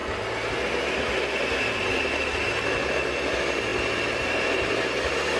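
Electric hand mixer switched on and running steadily with a high whine, its beaters whipping cream in a plastic jug.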